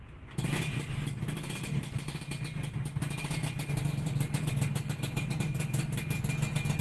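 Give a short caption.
Modenas Dinamik 120 underbone motorcycle kick-started.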